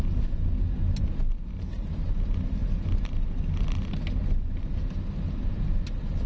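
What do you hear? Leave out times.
A sedan driving on an unpaved dirt road, heard from inside the cabin: a steady low rumble of engine and tyres, with a couple of sharp knocks or rattles.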